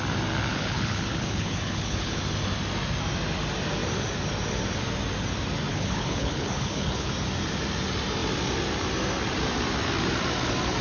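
Large multirotor spray drone hovering close by, its propellers giving a steady, unbroken whir.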